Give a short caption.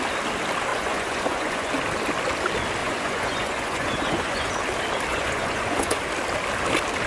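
Shallow mountain stream running over flat rock shelves: a steady rushing and trickling of water.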